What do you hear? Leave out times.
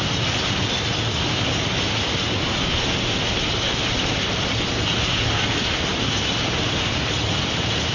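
Class 749 'Bardotka' diesel-electric locomotive approaching and passing.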